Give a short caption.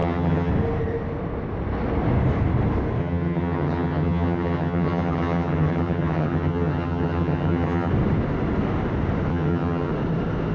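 Interior running noise of an R179 subway car under way: a steady, loud rumble of wheels on rail and car motors.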